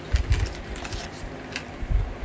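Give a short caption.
Cardboard packaging being handled: scattered light taps, clicks and rubbing.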